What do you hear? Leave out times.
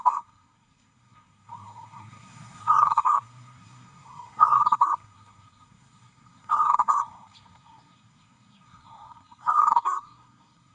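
Zebra dove (perkutut) cooing.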